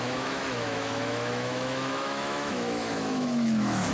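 Engine of a motorized fire-drill racing rig running flat out as it carries the team down the track. The pitch holds high, then falls as the rig slows to a stop, ending in a brief skid.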